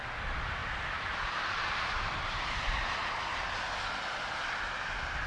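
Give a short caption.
Boeing 777-200ER's twin turbofan engines at low taxi power.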